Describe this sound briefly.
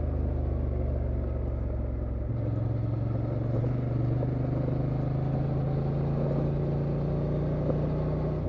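Exhaust and engine of a 2023 Honda XL750 Transalp's 755 cc parallel-twin running under way.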